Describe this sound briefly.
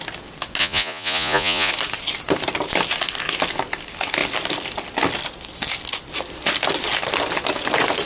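A paint-coated block of gym chalk being cracked apart and crumbled by hand.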